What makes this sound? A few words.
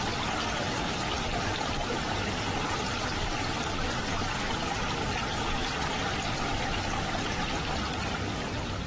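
stream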